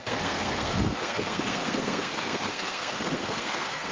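Water rushing steadily down a small rocky waterfall, a constant hiss-like roar that cuts in abruptly just after the start.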